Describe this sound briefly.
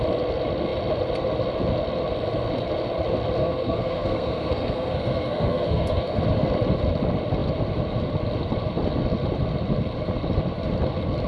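Wind rushing over a handlebar-mounted action camera's microphone, with road bike tyre noise on asphalt, as the bike rides at speed.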